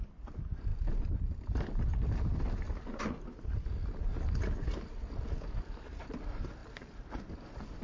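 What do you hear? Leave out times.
Mountain bike riding down a rocky singletrack: tyres rolling and bumping over stones, with many sharp clicks and rattles from the bike and an uneven low rumble.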